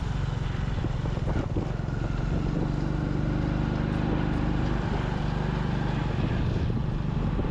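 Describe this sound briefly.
Motor vehicle engine running steadily while riding, with wind buffeting the microphone.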